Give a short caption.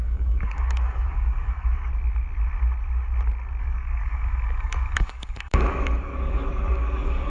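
Mountain bike riding a trail, heard from an action camera mounted on the ride: a steady heavy wind rumble on the microphone and the rattle and tyre noise of the bike, with scattered sharp knocks from bumps.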